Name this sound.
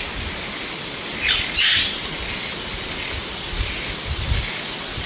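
bird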